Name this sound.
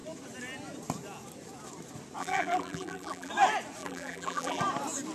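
volleyball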